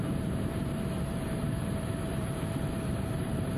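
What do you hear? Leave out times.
Eurocopter AS350 A-Star helicopter in flight, heard from aboard: a steady rushing engine and rotor noise with a steady mid-pitched whine.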